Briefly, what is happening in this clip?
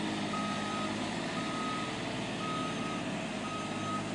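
JLG 400S telescopic boom lift running.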